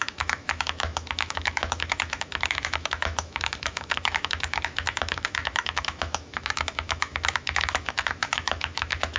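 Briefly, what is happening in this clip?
Typing test on a YUNZII AL66 mechanical keyboard: an aluminium case with a polycarbonate plate and factory-lubed YUNZII Milk switches.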